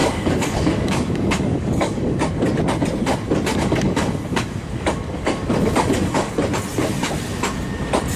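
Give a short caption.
Southern Class 377 Electrostar electric multiple unit running slowly past, its wheels clicking steadily over the rail joints.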